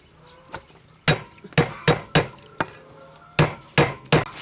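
Steel cleaver chopping on a thick round wooden chopping block: sharp chops in two quick runs, four in the middle and three near the end. A short rasping scrape follows as the blade is drawn flat across the board.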